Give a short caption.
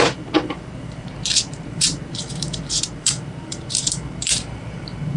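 Metal peso coins clicking against one another as they are counted off a stack held in the hands, in irregular light clicks.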